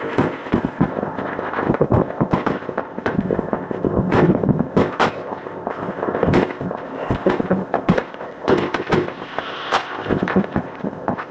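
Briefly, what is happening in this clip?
Fireworks and firecrackers going off in a dense, continuous barrage: many sharp bangs in quick, irregular succession over constant crackling.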